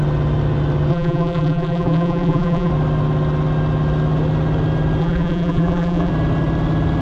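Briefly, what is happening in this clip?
Farm-stock pulling tractor's engine running steadily at an even, moderate speed, heard close up from the tractor.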